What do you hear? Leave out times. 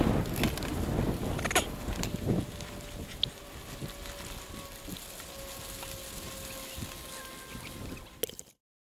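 Wind rushing over the microphone and a mountain bike rattling and knocking over a rough dirt trail at speed.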